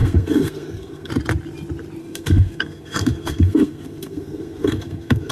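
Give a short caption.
Carving knife paring white pine in short, irregular strokes, each cut a brief scrape.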